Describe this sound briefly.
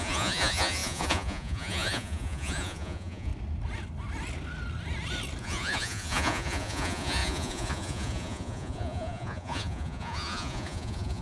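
Traxxas Slash 2WD brushless RC monster truck driving over packed crushed-seashell dirt: scattered crunching and scraping of its tyres on the shells, with short high motor whines as it accelerates.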